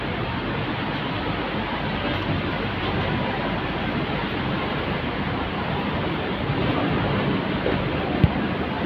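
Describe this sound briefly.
Steady noise of a busy street with traffic.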